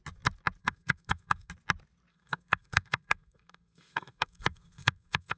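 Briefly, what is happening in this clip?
Kitchen knife chopping carrot and garlic on a wooden cutting board: a few single knocks.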